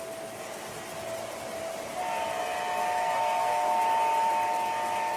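O gauge model diesel locomotive's sound-system horn blowing one long chord, starting about two seconds in and lasting about three seconds, over the steady running noise of the toy trains on the track.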